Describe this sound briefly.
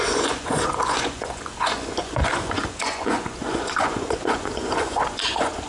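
Close-miked eating of raw shrimp: wet chewing, biting and lip smacks, with many small clicks.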